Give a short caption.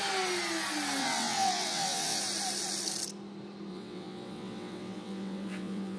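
Bosch 1 hp trim-router spindle of a small hobby CNC router running at speed with a steady whine.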